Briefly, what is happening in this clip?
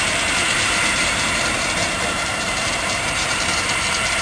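Steady background rumble and hiss with no distinct events.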